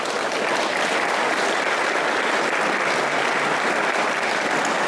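Audience applauding: a dense, steady spread of many handclaps that eases off slightly near the end.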